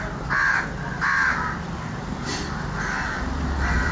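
A crow cawing: three loud caws in quick succession, then a few fainter caws about halfway through.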